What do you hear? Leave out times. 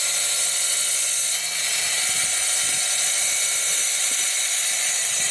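Wet tile saw running, its diamond blade cutting through a sheet of mesh-backed mosaic tile.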